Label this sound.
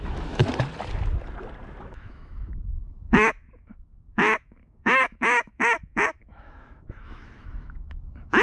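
duck call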